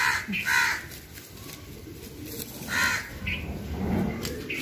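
Crows cawing: two harsh caws close together at the start and another about three seconds in, with fainter calls between.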